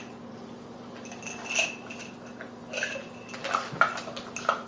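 Several light clinks and rattles from a small glass jar of chopped candied pecans being shaken out over pastry, spread over a few seconds.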